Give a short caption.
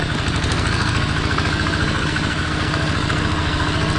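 The single-cylinder engine of a two-wheel hand tractor running with a fast, steady chug.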